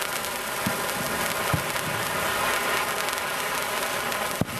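Hand-held sword-shaped spark fountain firework (the Zorro sword) burning with a steady loud hiss, broken by a few small pops and crackles, one sharper near the end.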